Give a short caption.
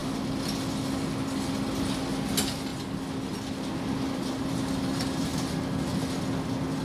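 Inside a Scania OmniCity city bus: the engine and drivetrain drone steadily under a constant whine.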